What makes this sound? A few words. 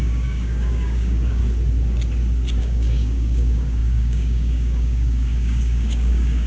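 rumble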